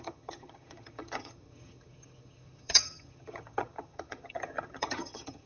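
Light clicks and taps of metal and plastic parts as the needle plate of a Brother LB5000S sewing machine is worked loose and lifted off. There is one sharp metallic clink a little past two and a half seconds in.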